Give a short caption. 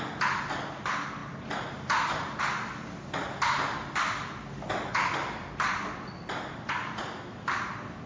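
Table tennis rally.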